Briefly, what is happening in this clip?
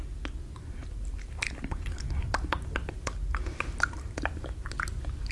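Close-miked mouth sounds with almost no voice: a dense, irregular run of wet clicks, tongue taps and lip smacks from inaudible whispering into a fur-covered microphone.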